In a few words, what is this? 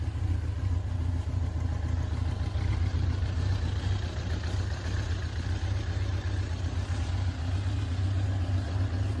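motorcycle engine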